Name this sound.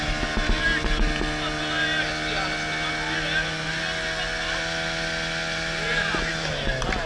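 fire pump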